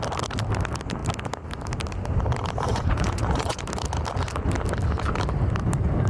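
Strong wind buffeting the phone's microphone: a loud, uneven low rumble that swells and falls, with dense irregular crackling and tapping over it.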